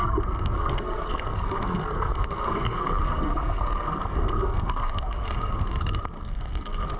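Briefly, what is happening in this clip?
Underwater ambience.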